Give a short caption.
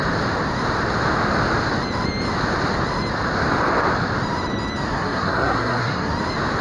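Wind rushing over the onboard camera of a Bixler foam model plane in flight, with the steady whine of its electric pusher motor and propeller.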